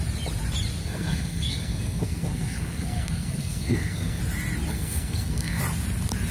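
Outdoor ambience of birds calling in short, scattered chirps over a low steady rumble, with two sharp clicks about three and a half and five and a half seconds in.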